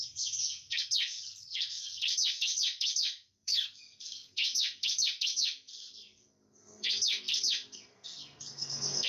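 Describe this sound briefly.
Bar-winged prinia (ciblek) singing.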